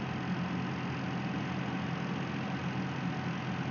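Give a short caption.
Tractor diesel engine running steadily at a constant speed while driving a wheat thresher, a continuous even drone with no change in pitch.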